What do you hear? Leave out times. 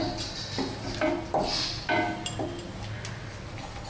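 A spatula stirring thick masala in an Amway Queen stainless steel sauté pan.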